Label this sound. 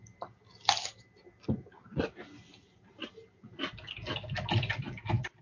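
handling noise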